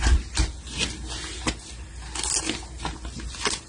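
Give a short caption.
Donruss Optic football trading cards being flipped through in gloved hands: faint, scattered clicks and snaps of stiff card stock.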